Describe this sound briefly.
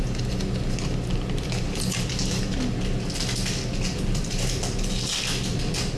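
Foil Pokémon booster pack wrappers being crinkled and torn open, irregular crackly rustling throughout, over a faint steady low hum.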